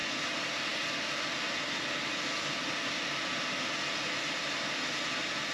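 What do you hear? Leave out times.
Tractor engine running steadily with the slurry tanker's pump, filling the tanker with dairy effluent through its suction hose.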